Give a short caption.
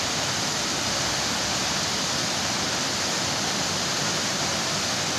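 A waterfall's steady rush of falling water, even and unchanging.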